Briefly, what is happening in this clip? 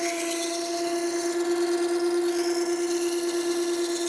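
Makita 9820 electric water-stone sharpener running, its coarse 120-grit wheel rough-grinding the bevel of a steel plane iron held in a jig. A steady motor hum runs under a rasping, scraping hiss that swells and fades as the iron is worked across the wheel.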